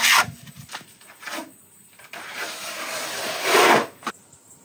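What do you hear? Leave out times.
Steel plastering trowel scraping across the wet finishing coat of plaster on a wall, in separate strokes.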